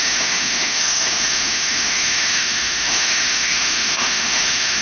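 Pork chops searing in hot olive oil in a metal frying pan: a steady sizzle, with one short click about four seconds in.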